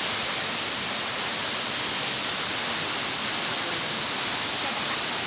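Tall waterfall's plunging water making a steady, unbroken rush.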